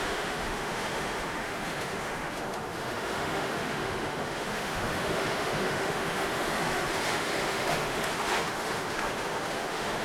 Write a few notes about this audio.
the furthest point between Baltic sea and Riga's bay